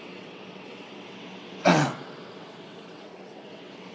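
A man clears his throat once, a short, loud burst about halfway through, over a steady low hum and faint hiss.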